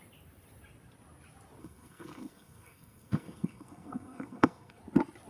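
Plastic lid of a bait bucket being handled and pried off: a run of irregular clicks and knocks starting about halfway in, the loudest a sharp snap near the end.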